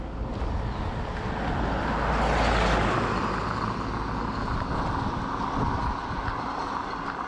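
A motor vehicle driving past on the road, its tyre and engine noise building to its loudest about two and a half seconds in, then fading away.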